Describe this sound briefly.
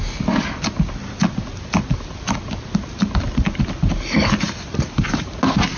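Thick, clay-like slime squished, poked and pulled by hand, giving many faint, irregular sticky pops, clicks and squelches.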